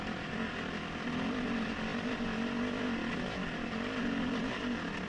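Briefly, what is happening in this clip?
Yamaha WR250 dirt bike engine under load climbing a steep, rocky hill, heard from a helmet-mounted camera. It starts loud with a strong rush of wind noise.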